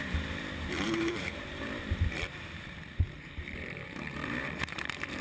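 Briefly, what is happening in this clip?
Kawasaki motocross bike engine revving up and falling back again and again as the rider accelerates out of turns and shuts off into them, with sharp knocks from the bike hitting ruts and bumps.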